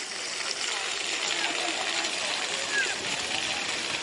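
Ground-level fountain jets spraying up and water splashing back onto wet stone paving, a steady hiss.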